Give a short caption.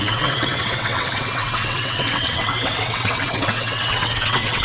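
Water gushing steadily.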